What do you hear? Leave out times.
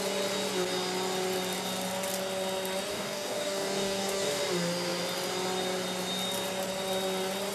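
Eureka AirSpeed corded upright vacuum cleaner running on carpet.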